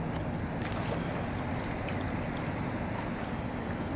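Steady open-water ambience: a wash of water with wind buffeting the microphone, plus a few faint clicks about a second in.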